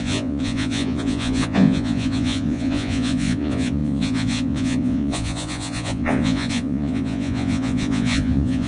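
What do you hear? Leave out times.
Hand nail file rasping against a plastic nail tip in quick, repeated back-and-forth strokes as the tip is shaped. A steady low hum runs underneath.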